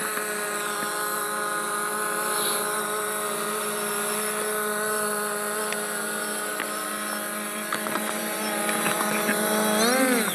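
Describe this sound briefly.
FiMI X8 SE quadcopter's propellers humming as it descends to land, a steady whine of several tones that grows louder as it comes down.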